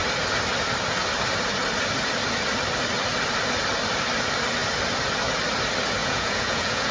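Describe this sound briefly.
Small waterfall cascading over boulders into a stream pool: a steady rushing of water.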